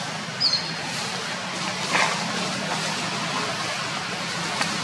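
A long-tailed macaque walking over dry fallen leaves, the leaves rustling and crunching, loudest about two seconds in, over a steady outdoor hiss and low hum. A single short, high, falling chirp comes about a second in.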